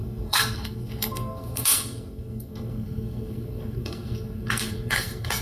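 Scattered sharp clicks and taps of a metal utensil against a plastic measuring cup as thick condensed cream of chicken soup is scooped out, with a cluster of taps near the end, over a steady low hum.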